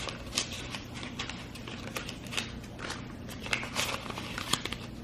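Paper rustling and crinkling in irregular short crackles as a capuchin monkey picks at a greeting card and envelope with its hands.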